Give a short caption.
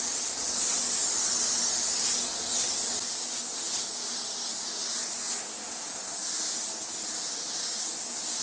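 Automotive paint spray gun with a 1.3 nozzle spraying a coat of HS clear coat diluted 10%: a loud steady hiss of air and atomised lacquer that swells and fades slightly as the gun sweeps.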